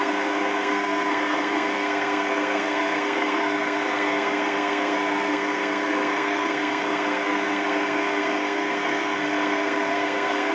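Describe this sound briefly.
Small Chinese bench lathe running steadily: an even motor and gear whine.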